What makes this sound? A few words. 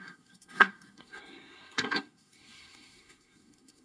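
knife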